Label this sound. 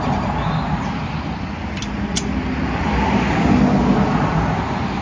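ratchet wrench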